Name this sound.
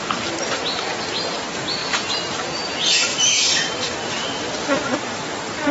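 outdoor ambience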